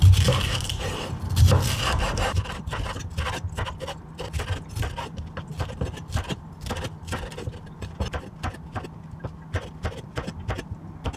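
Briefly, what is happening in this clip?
Kitchen knife chopping bell peppers and button mushrooms on a wooden cutting board: a long series of knocks, at times in quick runs.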